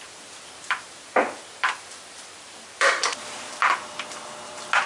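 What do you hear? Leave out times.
A spoon scraping and tapping against a plastic food processor bowl and plastic ice cube trays: irregular clicks and knocks in clusters, with short pauses between.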